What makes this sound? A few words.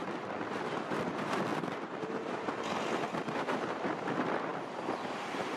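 jet airliner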